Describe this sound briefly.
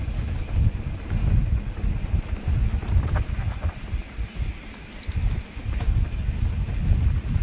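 Mountain bike riding down a dirt forest trail, heard from a camera on the bike: low rumble and wind buffeting from the tyres and frame over rough ground.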